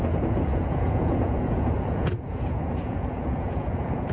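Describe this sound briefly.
Sotetsu commuter electric train running along the Izumino Line, heard from the front car: a steady rumble of wheels on rail with scattered clicks. It grows slightly louder.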